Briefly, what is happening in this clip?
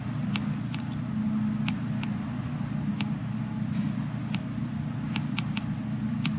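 Stylus tapping and sliding on a Palm Treo smartphone's touchscreen while Graffiti letters are written.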